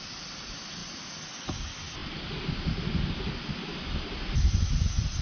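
Steady hiss of a breeze, with wind buffeting the microphone as a low rumble that builds from about two seconds in, and a light click just before the two-second mark.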